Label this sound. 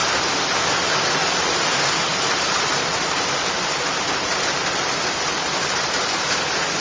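rain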